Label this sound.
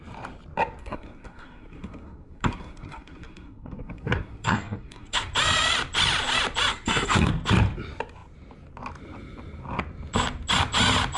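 cordless driver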